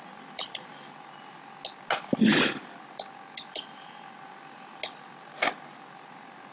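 Computer mouse clicking about ten times at irregular intervals as a PDF page is scrolled, over a faint steady hum, with one brief louder noise about two and a half seconds in.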